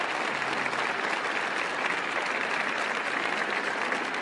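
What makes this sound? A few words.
crowd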